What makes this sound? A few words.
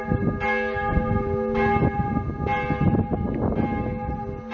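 church bell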